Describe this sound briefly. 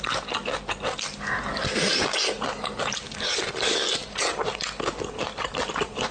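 Close-miked eating of spicy braised beef bone marrow.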